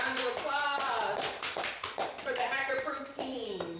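A few people clapping their hands in short, irregular claps, with voices over them.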